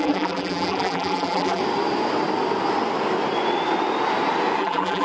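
Street trams rolling past close by: a steady loud rumble of steel wheels on rail, with a faint high whine that rises about three seconds in.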